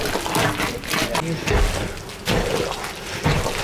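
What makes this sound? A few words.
knocking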